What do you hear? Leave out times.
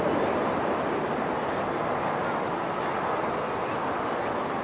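Insects calling steadily.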